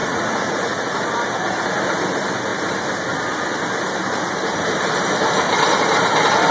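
Steady mechanical running noise of a wooden roller coaster's lift hill as a train climbs to the crest, growing louder toward the end, with a few riders' voices starting up as it reaches the top.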